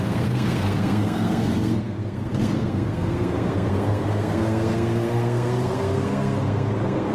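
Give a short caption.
City street traffic beneath an elevated expressway: cars and trucks passing with a constant wash of road and tyre noise.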